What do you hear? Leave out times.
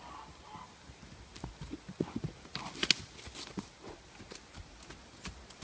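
A young horse's hooves thudding and scuffing on dirt as it trots and bucks, spooked.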